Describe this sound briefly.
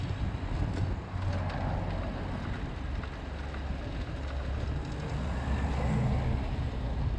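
Wind rushing over the microphone of a bike-mounted camera as a cargo bike rides along a city street, with steady traffic and tyre noise underneath.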